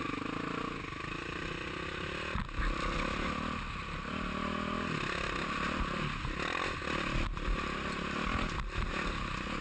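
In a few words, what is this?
dirt bike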